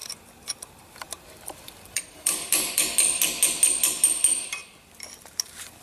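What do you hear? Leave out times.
Small hammer lightly tapping a punch against a Land Rover front hub's locknut and lock-washer tab. A few scattered metallic taps come first.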